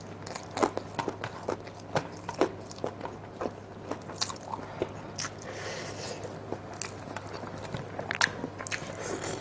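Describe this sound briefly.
Close-miked eating: chewing and biting chicken curry and rice.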